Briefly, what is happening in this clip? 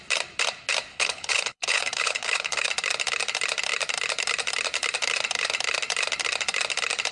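Ten mechanical pendulum metronomes ticking, all set to the same tempo but not yet in step.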